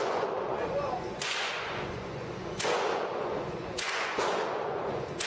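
AR-15 rifle fired in single shots: six reports, spaced unevenly about one to one and a half seconds apart, each trailed by a short echo off the walls of an indoor range.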